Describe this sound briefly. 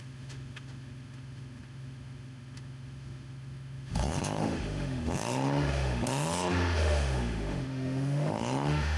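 Opel Vectra V6 exhaust idling.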